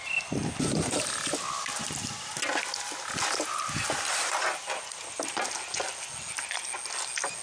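Hands working red spice paste into raw rabbit carcasses on a steel tray: irregular wet squelches, slaps and small clicks of meat and fingers against the metal.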